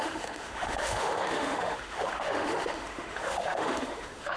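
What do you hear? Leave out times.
Paddle strokes through river water.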